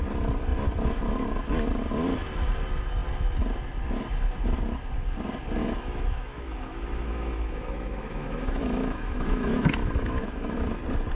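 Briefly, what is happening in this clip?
Dirt bike engine revving up and down as it is ridden, the pitch rising and falling constantly.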